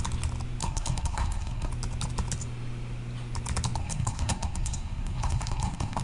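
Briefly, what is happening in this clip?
Typing on a computer keyboard: irregular runs of quick key clicks with short pauses between them, over a steady low hum.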